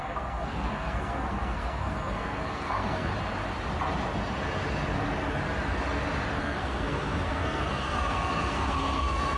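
Oslo Metro MX3000 electric train pulling into the station, its running noise on the rails growing louder as it nears, with a few light clicks. Near the end a whine from its electric drive grows stronger as the train slows alongside the platform.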